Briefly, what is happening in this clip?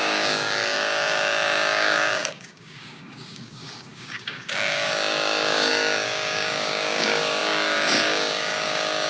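Andis two-speed electric dog clipper with a #10 blade running with a steady buzz as it shaves a dog's face.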